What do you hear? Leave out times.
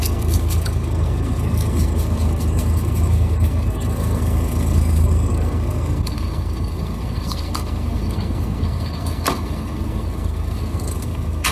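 Steady low hum of a boat's engine idling.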